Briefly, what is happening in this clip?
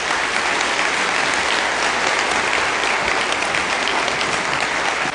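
Audience applauding: many hands clapping in a steady, dense sound that holds without a break.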